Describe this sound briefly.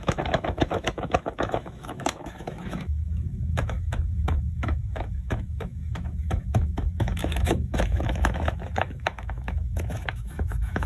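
Handmade paper blind bags being handled, crinkling and rustling in many quick crackles.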